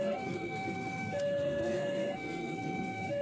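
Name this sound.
crossing alarm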